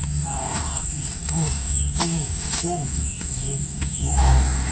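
Insects droning steadily at a high pitch, over short animal calls repeated every half second or so and a few soft knocks. A louder bump comes about four and a half seconds in.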